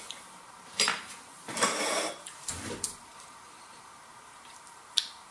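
Metal fork clinking and scraping against a plate: a few short clinks, a half-second scrape about one and a half seconds in, a soft knock just after, and one last clink near the end.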